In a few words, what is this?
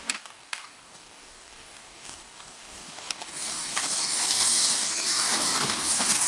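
sled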